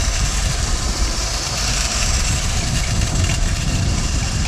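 Sport-fishing boat's engines running steadily under way while trolling, mixed with a constant rush of wind and churning wake water.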